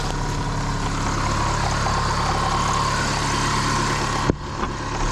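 Car engine idling steadily, with a steady higher whine over it; the sound drops out briefly about four seconds in.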